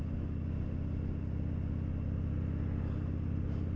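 2016 Harley-Davidson Dyna Fat Bob's V-twin engine running at a steady cruising speed, heard from the rider's seat.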